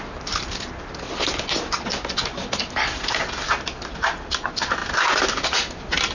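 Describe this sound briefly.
Irregular clicks, taps and crinkling rustles of close handling.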